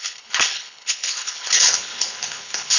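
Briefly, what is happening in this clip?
Irregular clicking and clattering of a hand-held object being handled.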